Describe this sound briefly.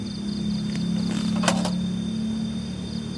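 Crickets trilling steadily in the night. A few sharp clicks and knocks stand out over them.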